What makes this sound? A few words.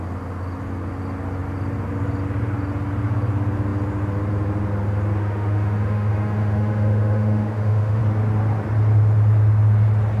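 engine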